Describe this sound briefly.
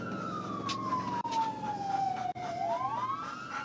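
Police car siren on wail, its pitch rising quickly and falling slowly.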